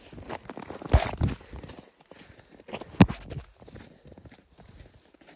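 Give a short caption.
Footsteps crunching on packed snow, a steady run of short steps.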